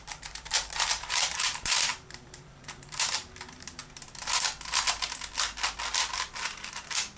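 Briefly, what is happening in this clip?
Plastic Type C DIY 3x3 speed cube being turned fast during a timed solve: rapid clicking and clacking as the layers snap round, in bursts with short pauses between.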